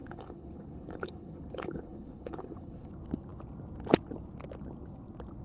La Grande-Paroisse, France - River sound
The river Seine makes small waves in a hole on the river bank.